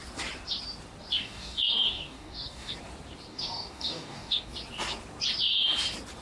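Small birds chirping in the background: many short high chirps, with two louder bursts of chirping about one and a half seconds in and near the end.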